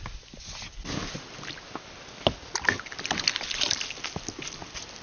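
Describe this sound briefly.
Water splashing and streaming as a mesh landing net is scooped through lake water beside an inflatable boat and lifted out dripping.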